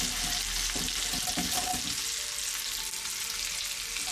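Meatballs, tomatoes and green peppers frying in butter in a steel pan, a steady sizzle. In the first two seconds, a knife chops a dried red pepper on a wooden cutting board: a run of light knocks.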